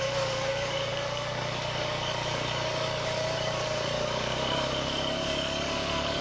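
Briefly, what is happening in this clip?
Vehicle engine running while driving along a rough dirt track.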